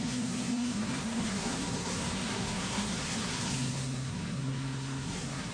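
A small motorboat's engine running steadily at speed with a low, even drone. Rushing water and wind noise on the microphone sit under it.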